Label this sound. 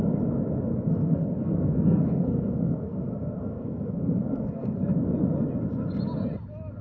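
wind noise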